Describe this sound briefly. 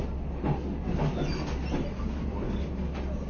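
Passenger train heard from inside the carriage: a steady low rumble of the train rolling on the track.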